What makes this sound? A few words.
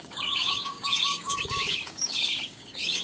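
budgerigar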